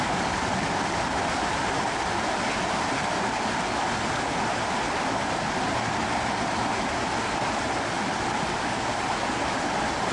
burg/wupper: ufer der wupper - the city, the country & me: alongside the wupper river
the city, the country & me: october 15, 2011